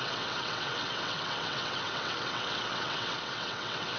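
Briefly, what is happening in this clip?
Milling machine running a fly cutter through a light cut along the edge of a quarter-inch steel part, a steady machining noise with a rapid regular pulse.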